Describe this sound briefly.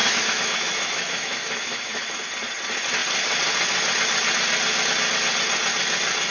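Stuart Score twin-cylinder model steam engine running on compressed air, its exhaust beating in an even rhythm.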